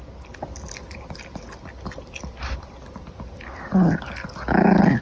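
Chihuahua puppies at a chew stick: faint scattered clicks of gnawing, then two short dog vocal sounds about three and a half and four and a half seconds in, the second louder and longer.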